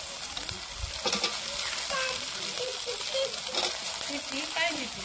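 Spiced fish-curry gravy sizzling steadily in a black iron kadai. A few sharp knocks sound as potato pieces are dropped into the pan and the steel spatula touches its side.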